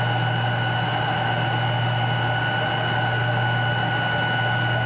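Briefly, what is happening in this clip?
Steady idling hum of a Tupolev Tu-134B-3 jet airliner, heard inside the cabin while the aircraft stands still.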